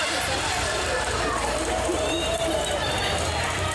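Many people's voices talking at once in a noisy crowd, with no single clear speaker, over a steady low hum.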